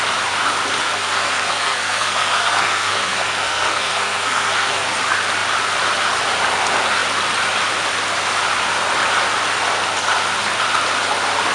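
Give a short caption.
Steady splashing and trickling of water in a koi pond.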